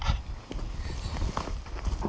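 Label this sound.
sheep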